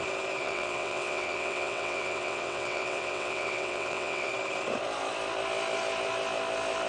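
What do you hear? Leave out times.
Steady mechanical whirr of an 8mm film projector running, with a fixed high tone over a low hum.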